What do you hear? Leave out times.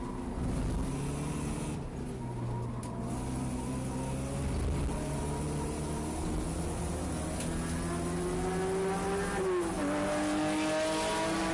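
1987 Porsche 924S's 2.5-litre four-cylinder engine at racing pace, its pitch climbing under acceleration and falling away as the car slows, several times over.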